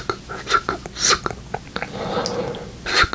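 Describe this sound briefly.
Whispered "sksk" mouth sounds made close into a 3Dio binaural microphone.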